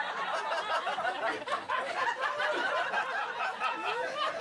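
Audience laughing loudly and continuously, many voices together.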